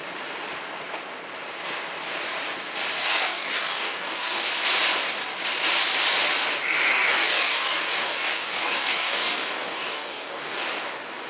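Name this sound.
wind and rain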